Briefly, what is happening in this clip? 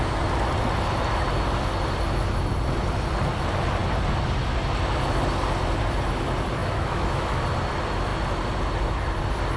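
Steady rumble and hiss of highway traffic, a continuous wash of passing vehicles that does not break.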